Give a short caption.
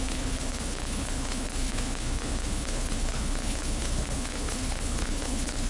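Steady static hiss with a fine, even crackle over a low hum: an open audio channel carrying no voice, level throughout.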